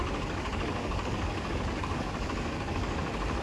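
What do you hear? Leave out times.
Diesel tractor engine idling steadily, with an even, unchanging firing rhythm.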